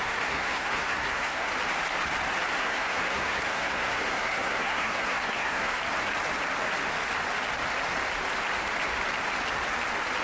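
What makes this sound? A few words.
applause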